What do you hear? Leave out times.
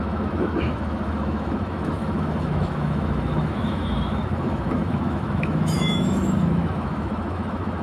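Steady rumble of passing road traffic.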